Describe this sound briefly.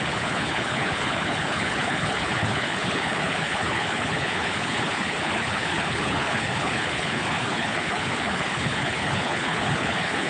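Floodwater pouring from the open spillway gates of a masonry dam and down its stepped face: a loud, steady rush of falling water.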